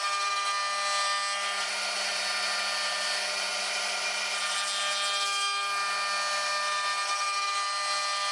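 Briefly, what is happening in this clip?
Multi-spindle 4-axis CNC wood router running, its spindle motors giving a steady whine over the noise of the bits cutting into wooden blanks turning on the rotary axes.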